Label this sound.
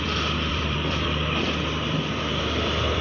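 train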